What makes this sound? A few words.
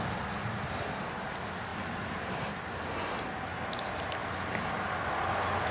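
cricket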